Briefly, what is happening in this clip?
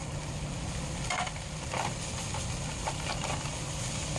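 Diced onions, green peppers and mushrooms frying in a nonstick pan, with a few sharp knocks and clicks of a spatula against the pan, over a steady low hum.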